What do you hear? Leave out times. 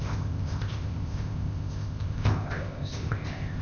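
Footsteps and scattered knocks as people carry bed frame pieces across a room, over a steady low hum.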